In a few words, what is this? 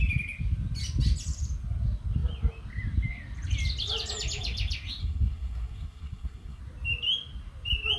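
songbird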